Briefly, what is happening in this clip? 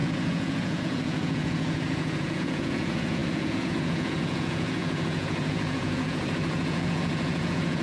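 Kawasaki Ninja 300's parallel-twin engine idling steadily through a LeoVince SBK aftermarket exhaust, with no revving.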